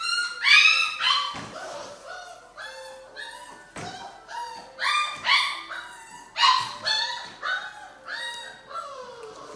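Six-week-old Labrador Retriever puppies play-barking and yipping in a quick run of short calls, one after another.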